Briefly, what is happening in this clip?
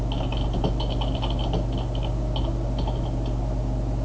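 Computer keyboard typing: irregular runs of quick key clicks with short pauses between them, over a steady low hum.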